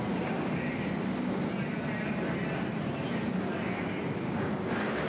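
Several racing kart engines running together at race speed, a loud steady mix of engine notes.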